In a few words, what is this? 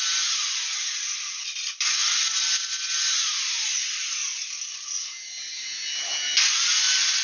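angle grinder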